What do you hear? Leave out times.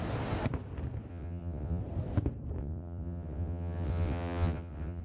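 Fireworks shells bursting.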